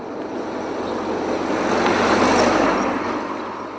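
Street traffic: a vehicle driving past, its noise swelling to a peak a little past halfway and then fading.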